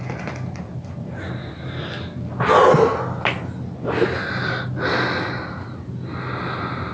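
A person breathing heavily in a run of loud breaths, the strongest about two and a half seconds in, with one sharp click just after it.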